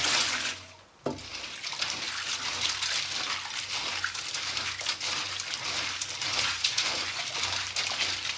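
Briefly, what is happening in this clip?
Crawfish being rinsed by hand in a stainless steel basin of water.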